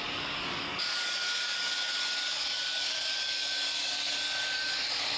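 Steel rolling-mill machinery. It starts with a heavy rumble and several machine whines gliding down in pitch at the cooling bed. About a second in, this gives way suddenly to a steady hiss with a single high whine at the cold shear, which steps up slightly in pitch midway.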